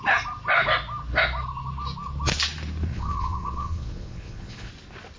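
A bird calls in a repeated wavy trill while a few rustling strokes sound. About two seconds in comes a single sharp snap, the shot of a hunting slingshot.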